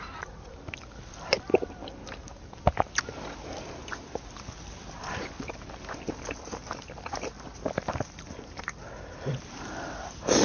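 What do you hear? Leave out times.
Close-up eating sounds: small clicks and smacks of chewing rabokki.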